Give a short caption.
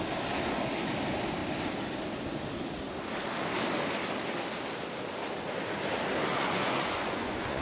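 Sea waves breaking and washing over a rocky shore on a flooding tide, with wind blowing.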